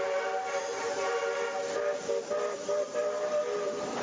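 Steam train's chime whistle sounding a chord of several notes: one long blast, then a string of shorter blasts.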